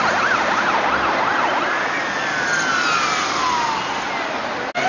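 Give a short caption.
Scania fire engines' sirens sounding on an emergency run.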